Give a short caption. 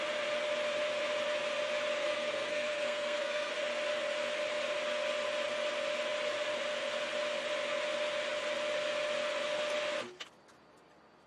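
Small milling machine's spindle motor running with a steady whine while drilling a bar held in the vise.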